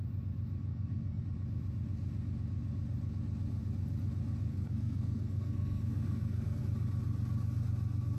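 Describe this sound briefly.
Norfolk Southern freight train with a multi-unit diesel locomotive lashup passing close by.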